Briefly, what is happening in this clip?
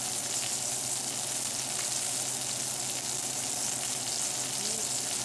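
Steak frying in a hot pan with butter and sliced garlic: a steady, loud sizzle that runs on evenly, over a low steady hum.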